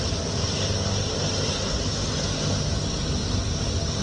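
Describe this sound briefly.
Convair 580's twin Allison turboprop engines running as the aircraft taxis: a steady high whine over a low rumble.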